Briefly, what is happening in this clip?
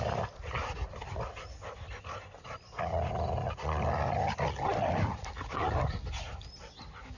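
Labradors play-fighting.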